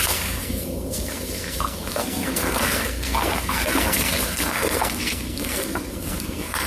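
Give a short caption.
A hooked fish splashing at the pond surface, water sloshing in short, irregular splashes.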